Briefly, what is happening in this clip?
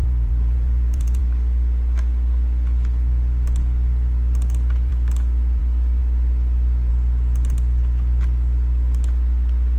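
Computer mouse clicking.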